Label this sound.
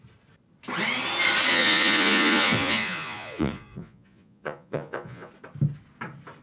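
power tool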